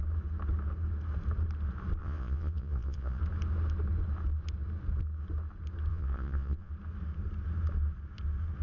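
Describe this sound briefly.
Wind buffeting the microphone of a mast-mounted GoPro on a windsurfer under way: a heavy, steady rumble. Irregular sharp clicks and knocks come from the board and rig on the chop.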